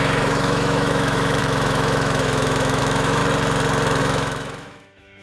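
Small petrol lawn mower engine running steadily at a constant pitch, fading out near the end.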